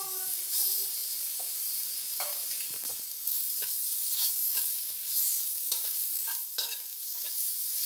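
Onion slices, curry leaves and green chillies frying in oil in a wok, sizzling steadily, while a metal spatula stirs and scrapes them round the pan with short scrapes and clicks.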